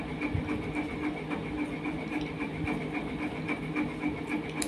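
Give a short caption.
A steady machine-like hum with a fast, even flutter, unchanging throughout, over faint scattered clicks and rustles of fingers mixing rice on a steel plate.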